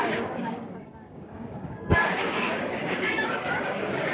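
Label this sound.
crowd chatter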